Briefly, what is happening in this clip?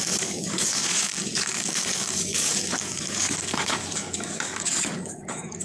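Fresh bamboo shoots being peeled: a knife cutting into the tough husk and the stiff sheaths tearing and crackling as they are stripped off.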